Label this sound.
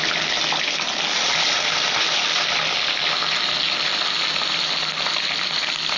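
frying pan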